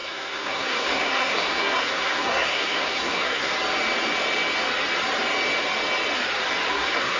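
Handheld hair dryer running on a section of hair: a steady rushing blow with a faint high whine. It grows louder over about the first second, then holds steady.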